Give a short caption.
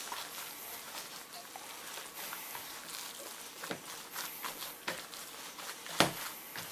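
A gloved hand squishing and kneading a moist bread-and-egg stuffing mix in a bowl: faint, uneven squelching. A few sharp clicks cut through.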